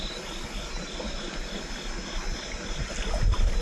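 A cricket chirps in a steady pulse, about three chirps a second, over faint stream water. Near the end, legs in waders sloshing through shallow water, with low thuds that are the loudest sounds.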